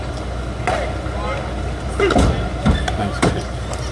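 A baseball smacking into the catcher's mitt with a sharp pop about a second in, then a short shout and two more sharp knocks.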